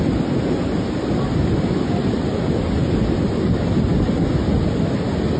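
Muddy floodwater rushing in a torrent down a concrete channel: a loud, steady, deep rush of churning water.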